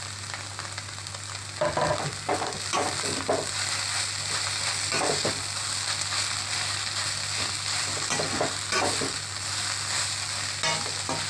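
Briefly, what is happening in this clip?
Shredded cabbage, egg and chicken sizzling in hot oil in a kadai.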